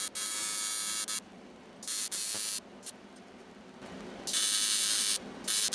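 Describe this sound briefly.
TIG welding arc on aluminium.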